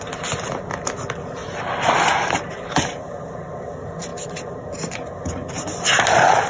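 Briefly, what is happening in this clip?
Paper pages of a textbook being turned by hand.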